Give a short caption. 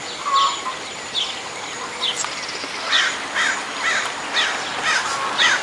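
Bird calls.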